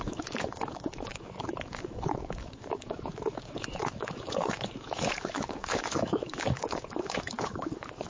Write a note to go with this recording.
Sound of the water lapping, into the salt marshes. At the backyard, Pied Avocet and Black-headed Gulls.